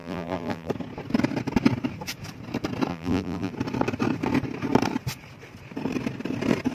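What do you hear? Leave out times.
A blade scraping old bridge glue off the top of a nylon-string classical guitar: rough, scratchy strokes with many small clicks. Under it is a low drone that swells and fades several times.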